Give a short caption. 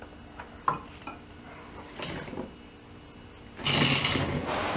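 Engine-bay parts of an air-cooled VW Beetle being refitted by hand: scattered metallic clicks, knocks and rattles as hoses and parts are handled and fastened.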